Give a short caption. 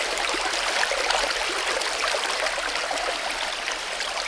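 Shallow forest stream running and babbling steadily over its bed.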